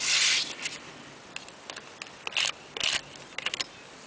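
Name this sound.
scraper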